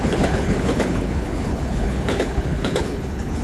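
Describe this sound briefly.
Freight train of autorack cars passing close by, steel wheels clicking over the rail joints.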